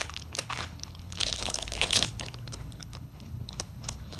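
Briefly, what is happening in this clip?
A KitKat white chocolate bar's wrapper crinkling in the hands and being torn open.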